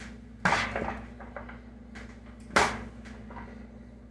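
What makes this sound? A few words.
kitchen utensil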